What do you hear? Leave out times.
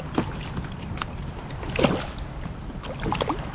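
A hooked jack crevalle splashing at the surface as it is brought alongside a kayak and grabbed.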